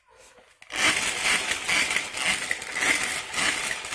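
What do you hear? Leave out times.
Hand-cranked powerless blender being turned: its gears and metal beaters whirring and rattling. A few light clicks come first.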